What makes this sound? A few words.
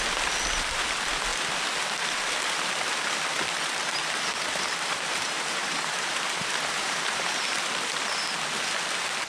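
rain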